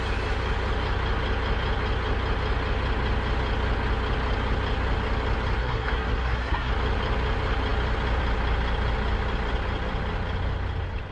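A crane truck's diesel engine runs steadily, a constant low hum with a steady whine above it. Beneath it, a battery chainsaw cuts high up in the tree. Near the end the sound drops off abruptly.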